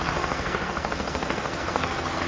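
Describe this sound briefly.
A light helicopter with a two-bladed main rotor taking off and flying away. Its rotor thuds unevenly as it lifts off.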